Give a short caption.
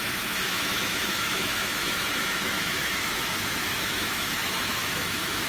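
Water running steadily from a shower head into a filled inflatable baby bath, an even hiss of spray and splashing.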